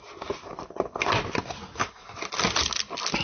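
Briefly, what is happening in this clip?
A sealed football trading-card box being torn open and handled: irregular tearing and crinkling of its wrapping and cardboard.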